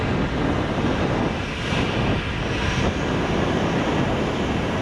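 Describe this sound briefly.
Boeing 737-800's CFM56-7B turbofan engines running at taxi power: a steady rushing jet noise with a faint high whine.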